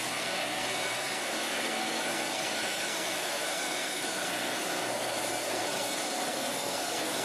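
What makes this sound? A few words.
jet engine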